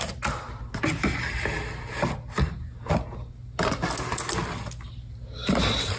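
Unpacking and handling noises: scattered clicks and rustles from a small plastic parts bag, a cardboard box and a plastic soft-starter unit on a wooden table, with one louder knock about five and a half seconds in.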